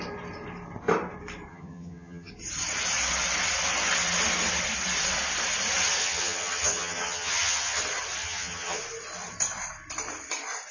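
A few spoon clinks, then a sudden loud sizzle as something wet hits the hot oil in an aluminium kadai at about two and a half seconds in. The sizzle goes on while a metal spatula stirs and scrapes the pan with sharp clinks, and it dies away near the end.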